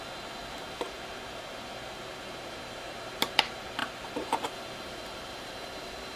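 Small sharp plastic clicks and taps as a green terminal header is pushed onto a circuit board's pins and the board is handled, with the loudest cluster of clicks a little past halfway, over a steady background hiss.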